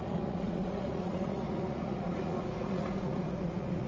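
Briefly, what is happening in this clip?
Helicopter carrying a hanging aerial tree-trimming saw, its rotor and engine running steadily overhead as one continuous pitched drone.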